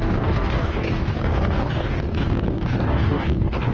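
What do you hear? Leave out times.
Wind buffeting the microphone over the steady drone of a Harley-Davidson V-Rod's liquid-cooled V-twin engine running at an even cruising speed.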